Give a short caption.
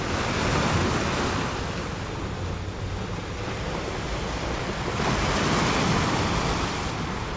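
Waves crashing: a steady wash of surf with two larger waves breaking.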